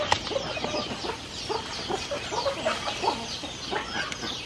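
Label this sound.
poultry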